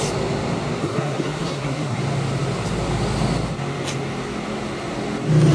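Steady low mechanical hum with a couple of faint clicks.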